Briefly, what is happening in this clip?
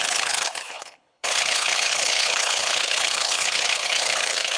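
Cordless impact wrench hammering on a 1-inch frame nut in three long bursts, with short pauses between them; the bolt is stubborn and does not break loose.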